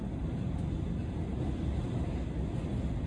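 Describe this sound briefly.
Seoul Subway Line 4 train running steadily across a steel truss bridge, heard from inside the car: a loud, even low rumble of wheels on rails.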